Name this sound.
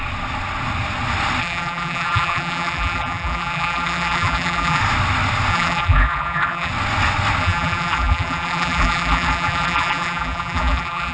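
wind noise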